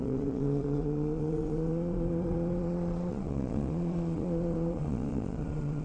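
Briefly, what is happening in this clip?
Benelli TNT 600i's inline-four engine through an IXIL aftermarket exhaust, ridden under way. The revs climb in long pulls that break off at shifts.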